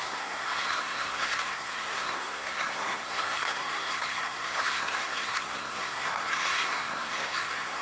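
Shallow freshwater creek water swirling and lapping close by, a steady babble with small splashes now and then.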